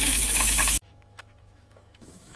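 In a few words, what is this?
air fryer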